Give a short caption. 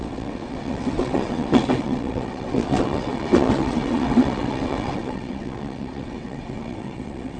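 Indian Railways passenger train running, heard from an open coach doorway: a steady rumble and rattle of wheels on rails, with sharp clacks several times.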